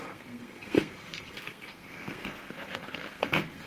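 Handling noise of cardboard packaging as a plastic RC rock crawler is worked free of its box insert: light scraping and rubbing with a few sharp knocks, one about a second in and another near three and a half seconds.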